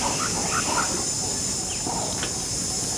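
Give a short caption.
Outdoor ambience: a steady high-pitched insect drone, with scattered short bird calls and faint distant voices.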